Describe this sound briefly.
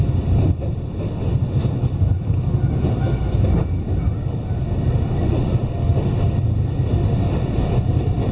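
Iyotetsu Takahama Line electric train running, heard from inside the passenger car: a steady low rumble of wheels on rails with occasional clicks.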